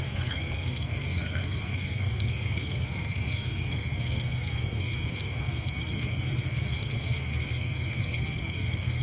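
Night insect chorus: several steady high trills at different pitches, one of them pulsing about three times a second, with a few faint ticks in the second half.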